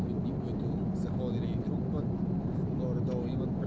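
Steady, loud low drone of engine and air noise inside a jet airliner's passenger cabin.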